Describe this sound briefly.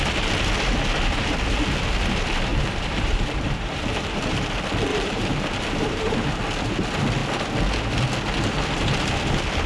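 Rain and hail pelting the car's roof and windshield, heard from inside the moving car as a dense, steady hiss over the low rumble of the car on the wet road.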